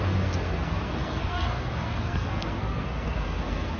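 Distant shouts and calls of footballers on the pitch over a steady low rumble of city traffic.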